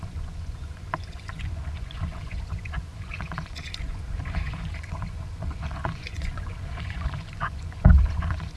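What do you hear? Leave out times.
Kayak being paddled on calm water: paddle strokes and dripping splashes over a steady low rumble, with several sharp hard knocks on the kayak's hull scattered through.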